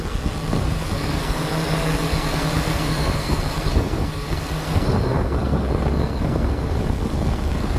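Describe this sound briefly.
Small multirotor drone's electric motors and propellers whirring steadily, picked up by its own on-board camera, with the pitch shifting a little as it moves.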